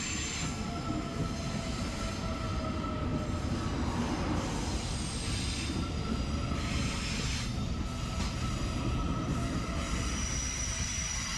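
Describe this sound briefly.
Electric trains running slowly through a tight curve, with a steady rumble of wheels and running gear.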